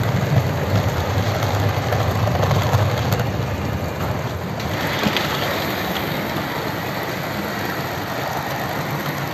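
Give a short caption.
OO gauge model trains running on a layout.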